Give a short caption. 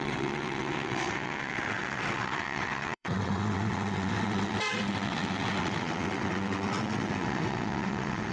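Heavy trucks driving past on a highway: diesel engines running with tyre and road noise. The sound changes abruptly from one passing truck to the next.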